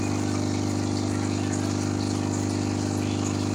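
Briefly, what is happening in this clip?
Aquarium aeration running.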